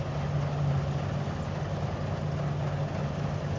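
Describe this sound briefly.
Massey Ferguson Cerea combine harvester running steadily while cutting and threshing barley: a constant low engine drone with the whirring rush of the header and threshing machinery.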